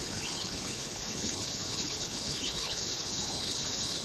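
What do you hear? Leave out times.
Steady high-pitched insect chorus across open pasture.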